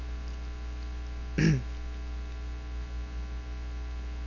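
Steady low electrical hum from the recording setup, with one short voice sound from the person about one and a half seconds in.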